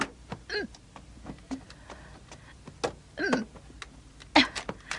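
Handling noise as a small electric fan heater is set down and set up on the floor: scattered clicks and knocks, with a few short murmured vocal sounds in between.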